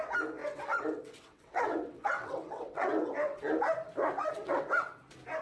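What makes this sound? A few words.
dog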